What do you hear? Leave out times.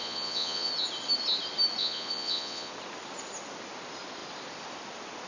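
A small bird singing in the background: bouts of rapid, high-pitched repeated notes.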